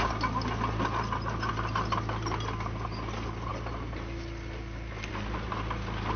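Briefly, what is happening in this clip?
Heavy diesel engine of earthmoving equipment running steadily, with scattered light clattering and knocks over the hum.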